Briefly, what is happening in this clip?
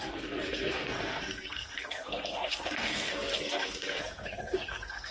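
African elephants drinking at a waterhole: uneven splashing and trickling of water as their trunks draw it up and let it fall.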